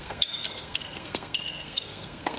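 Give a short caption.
A tennis rally on a hard court.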